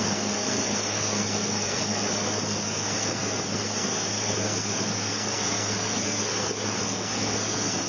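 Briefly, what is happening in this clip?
Motorboat running under way: a steady engine hum under the rush of wind and the churning wake.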